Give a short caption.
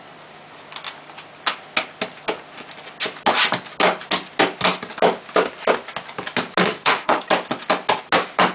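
Sheet of skateboard grip tape being rubbed and scraped down onto the deck by hand, a long series of rasping strokes of the gritty surface.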